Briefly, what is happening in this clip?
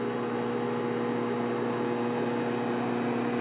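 Microwave oven running: a steady low electrical hum over a light whirring noise.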